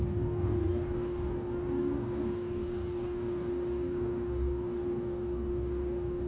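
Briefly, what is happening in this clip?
A steady mechanical hum with one constant low tone.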